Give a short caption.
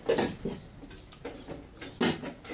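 Eating sounds from a shared meal: scattered clicks and scrapes of hands and utensils against plates, with a few louder scrapes.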